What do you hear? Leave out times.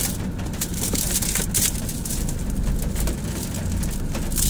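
Black plastic stretch wrap crinkling and crackling as it is pulled off its roll and wound tightly around a cardboard box, with irregular rustles and sharp snaps, over a low steady rumble.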